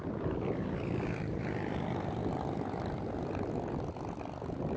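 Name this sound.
motorcycle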